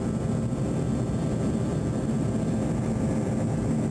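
Boeing 737-200's Pratt & Whitney JT8D turbofan engines heard from inside the cabin during the climb after takeoff: a steady, loud low roar.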